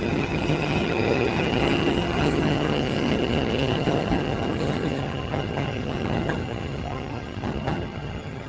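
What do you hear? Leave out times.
NYC Subway R-160A train running through on the express track, wheels clattering over rail joints in a regular beat under a steady rumble.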